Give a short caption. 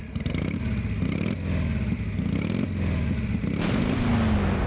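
Motorcycle engines running and being revved, their pitch rising and falling.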